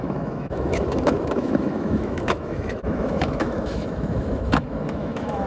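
Skateboard wheels rolling on concrete, with several sharp clacks of the board striking the ground, the loudest about four and a half seconds in.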